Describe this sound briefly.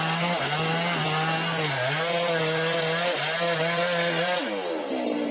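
Chainsaw running at high revs while cutting through a large log, its engine pitch dipping and recovering as the chain takes the load of the wood.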